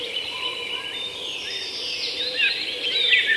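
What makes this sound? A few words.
birds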